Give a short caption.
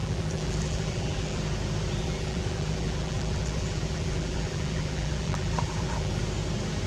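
Steady low mechanical hum, like a motor or distant traffic.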